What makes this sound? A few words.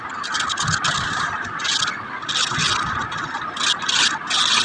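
pencil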